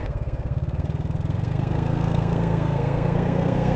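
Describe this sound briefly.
Honda Wave 110i's single-cylinder four-stroke engine pulling the bike up a hill road.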